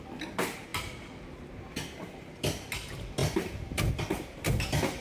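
Footsteps through wet, muddy ground at walking pace: a dull thud with each step, about eight in all, coming closer together and louder in the second half.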